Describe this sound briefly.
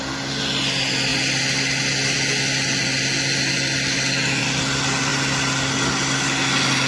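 Outboard motor running steadily at cruising speed, pushing a john boat across the lake, over a rushing hiss of wind and water from the wake.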